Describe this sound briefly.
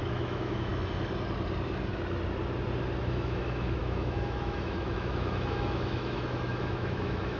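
Low, steady engine drone of a large container ship under way close by, with water rushing along its hull.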